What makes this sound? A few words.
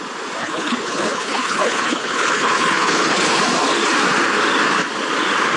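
ambient noise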